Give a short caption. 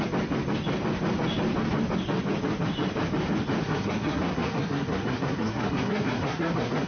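HO scale model trains running on the layout's track close to the microphone: a steady, fast rattle of wheels and motors that does not let up.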